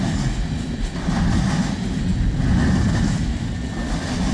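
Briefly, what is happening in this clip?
Empty open-top coal hopper cars of a CSX freight train rolling past.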